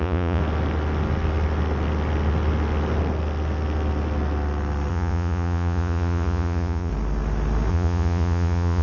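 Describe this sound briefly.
Paramotor engine and propeller running steadily in flight, with a steady rush of air.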